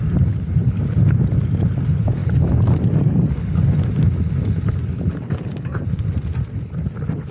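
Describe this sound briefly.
Wind rumbling on the microphone of a rider-mounted camera, with mountain-bike tyres rolling fast over a dry dirt track and scattered small knocks and rattles from the bike.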